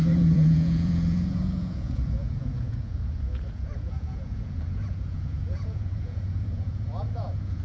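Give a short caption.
A motor vehicle's engine running.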